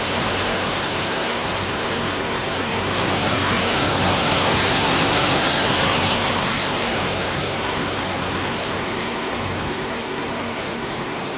Sasino, forest road - trees quivering in the wind
a bunch of tall trees, mainly birch, swayed severely in the wind producing beautiful, intricate noise. a few birds were able to break through with their chirps but other than that the hiss was overwhelming the sound scape. no processing was done to the recording except 80Hz LPF turned on in the recorder in order to prevent wind blasts.